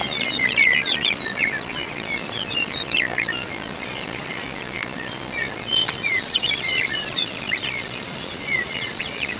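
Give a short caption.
Meadowlarks singing.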